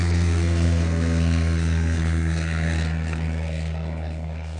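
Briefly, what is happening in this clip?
A single-engine propeller airplane passing low overhead.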